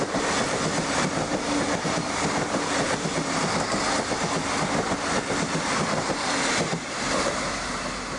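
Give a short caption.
Irish Rail 29000 class diesel multiple unit passing through a station without stopping.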